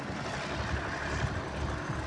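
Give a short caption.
Double-headed diesel locomotives under power at the front of a passenger train, heard from an open carriage window close behind them.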